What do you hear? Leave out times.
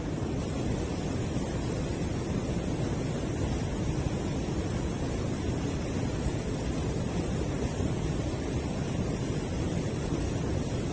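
River water spilling over a low concrete weir, rushing steadily and evenly.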